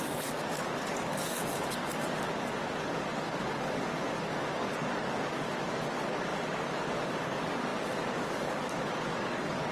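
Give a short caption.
Hands pulling apart a tape-wrapped, scroll-sawn pine blank, freeing the compound-cut figure from its waste pieces.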